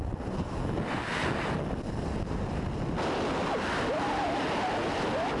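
Steady rushing wind blowing hard on the microphone.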